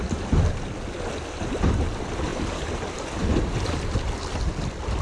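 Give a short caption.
Choppy river rapids splashing around a kayak as it is paddled through, with wind buffeting the microphone in low, uneven gusts.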